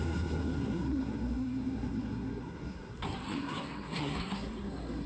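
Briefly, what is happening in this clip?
Garbage truck's diesel engine revving up and down under load, with clanks and bangs from the trash and packer.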